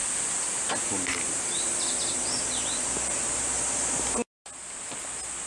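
A steady, high-pitched insect chorus, with a few short chirping calls over it and a couple of light clicks about a second in. The sound drops out for a moment a little after four seconds, then the insect chorus carries on.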